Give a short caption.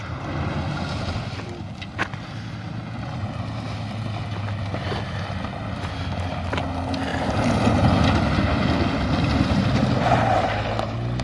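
A car drifting on asphalt: engine revving up and down.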